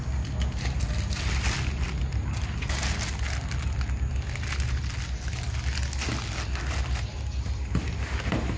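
Cardboard box flaps and plastic-wrapped packages rustling and crinkling as they are handled, over a steady low rumble, with one sharp knock near the end.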